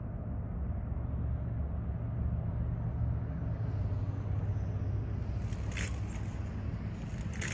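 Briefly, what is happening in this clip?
An engine idling: a steady low rumble.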